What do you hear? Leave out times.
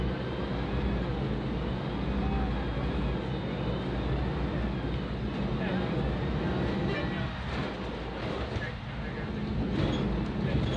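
Volvo B10M bus's inline-six diesel engine running loud under way: a steady low drone that eases briefly a few times, with a faint high whine rising and falling above it.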